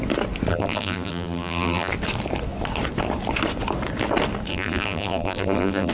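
Close-miked biting and chewing of a cookie sandwich with a thick white filling: crisp crunching and crackling chews, easing off briefly about one and a half seconds in, with the sharpest crunch near the end.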